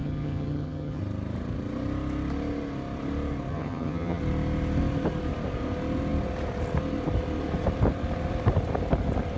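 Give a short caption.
A motor vehicle's engine running as it drives.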